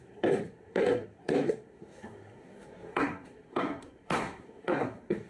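Metal cake tins full of batter knocked down on a stone countertop, to settle the batter and drive out air bubbles: three knocks about half a second apart, a pause, then five more, each with a short metallic ring.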